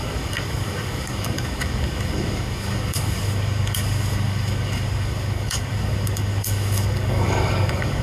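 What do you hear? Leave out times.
Small scissors snipping at tangled cast-net line: a handful of sharp, irregularly spaced snips.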